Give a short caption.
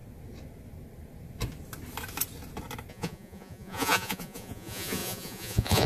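Phillips screwdriver working a screw in a car's plastic overhead console: scattered light clicks and scrapes of the tool against the screw head and plastic trim, the screw spinning free in its hole instead of backing out.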